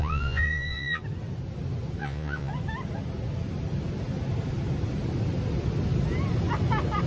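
Steady engine and wind noise of a small plane in flight, heard inside the cabin. About half a second in, a short high squeal rises and holds briefly.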